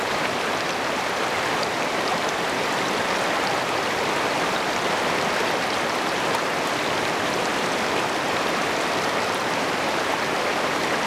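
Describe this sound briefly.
Shallow river rapids rushing and splashing over rocks, heard close to the water's surface: a steady, loud rush of moving water.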